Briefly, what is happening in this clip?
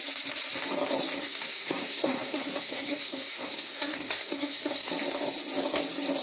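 Mustard seeds, dals and green chillies sizzling in hot oil in a metal kadai, a South Indian tempering frying.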